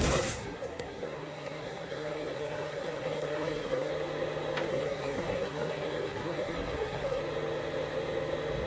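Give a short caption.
Steady electrical hum inside a sleeper-train carriage standing at a station.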